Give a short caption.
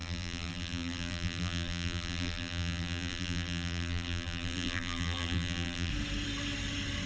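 Lobster boat's engine running steadily, its pitch wavering slightly, under a steady hiss.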